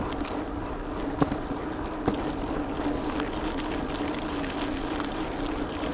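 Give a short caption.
A bicycle rolling steadily along a rough asphalt road.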